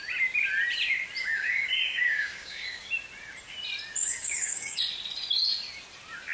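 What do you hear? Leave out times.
Small birds chirping and twittering in overlapping bouts, high-pitched, with short lulls between the bouts.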